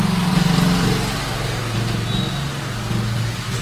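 A steady low engine-like hum, fading slightly toward the end.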